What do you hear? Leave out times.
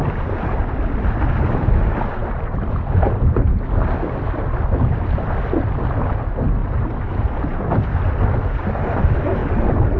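Wind buffeting the microphone in a steady rush, with no engine tone or voices.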